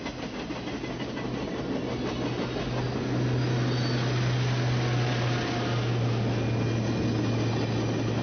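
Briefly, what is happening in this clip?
A train whistle sounds a long, held multi-note chord as CP 2816, a 4-6-4 Hudson steam locomotive, approaches.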